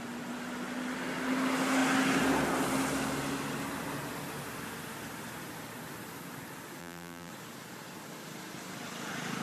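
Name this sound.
traffic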